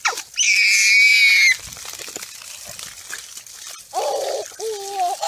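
A baby's voice: a long, high-pitched squeal about half a second in, then lower wavering babbling near the end, while the baby plays with a running garden hose.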